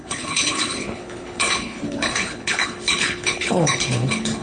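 Metal spoons clinking and scraping against bowls as hard-boiled eggs are stirred in food-coloring dye, a string of short clinks. About three and a half seconds in, a short voice sound falls in pitch.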